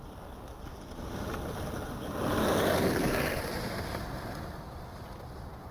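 Longboard wheels rolling on an asphalt path, swelling to a peak as the rider passes close about two and a half seconds in, then fading as he rolls away. Wind rumbles on the microphone throughout.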